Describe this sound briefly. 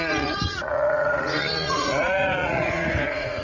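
A flock of Harri sheep, ewes and young lambs, bleating continuously with many overlapping calls.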